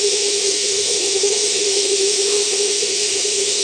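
Bathroom sink tap running steadily: an even hiss of water with a constant low hum beneath it.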